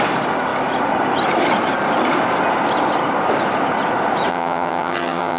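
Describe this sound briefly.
Automated side-loader garbage truck working a recycling route.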